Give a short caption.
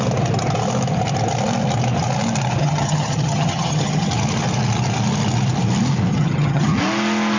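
Mega mud truck engine revving hard over a dirt race course, its pitch climbing and dropping again and again with the throttle.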